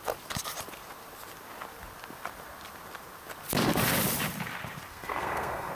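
A firework going off: a few faint pops, then one loud bang a little under four seconds in that trails away over about a second. A softer rushing sound follows near the end.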